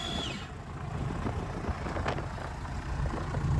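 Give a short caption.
Cessna O-1G Bird Dog's six-cylinder Continental O-470 engine and propeller running at low power on the ground, heard from inside the cockpit.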